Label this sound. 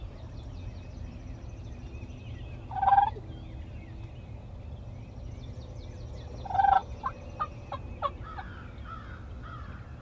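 wild turkey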